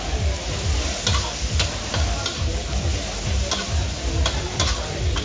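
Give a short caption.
Metal spatula scraping and clanking against a wok during stir-frying, over the sizzle of frying food and a steady low rumble.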